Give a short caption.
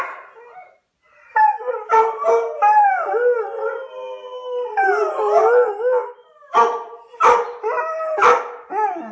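Airedale terrier howling.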